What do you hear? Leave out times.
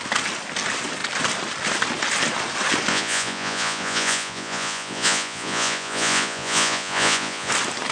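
Boots of a large column of soldiers marching on a snow-covered road, heard as a dense tramp of many footsteps.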